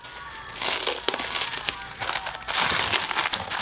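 Plastic bubble wrap crinkling and rustling irregularly as hands handle it and pull it off a heavy flywheel.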